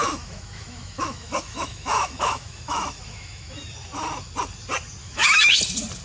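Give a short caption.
Macaques squealing and screeching: a run of short, sharp calls throughout.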